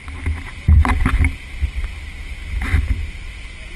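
Scuffs and knocks of a hiker climbing a rock slope with a handheld camera: a sharp burst about a second in and a smaller one about three seconds in, over a steady hiss.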